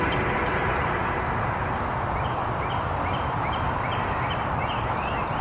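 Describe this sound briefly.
A bird calling.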